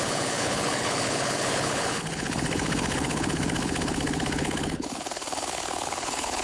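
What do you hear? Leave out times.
Fully automatic gunfire from several guns in turn.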